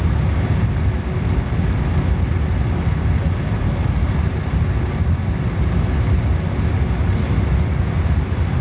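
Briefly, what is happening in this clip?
Steady low rumble of a passenger train running at speed, the wheels and running gear heard from inside the carriage.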